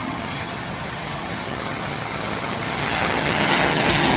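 Surf washing onto a sandy beach: small waves breaking at the shoreline as a steady rush of water, growing louder over the last second and a half as a wave breaks.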